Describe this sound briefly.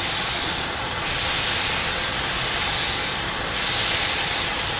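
Pakistan Railways HG/S broad-gauge steam locomotive starting slowly with a train of tank wagons: steam hissing from around the cylinders.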